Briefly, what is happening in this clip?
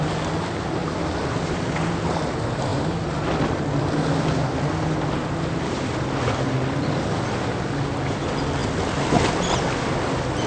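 Triple Mercury 350 outboards on a Boston Whaler 370 Outrage running at speed through rough inlet chop, a steady engine hum under the wash of waves and spray off the hull, with wind on the microphone.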